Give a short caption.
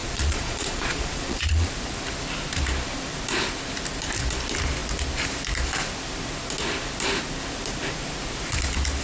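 Computer keyboard keys and mouse buttons clicking irregularly as modelling shortcuts are entered, with a few dull low knocks.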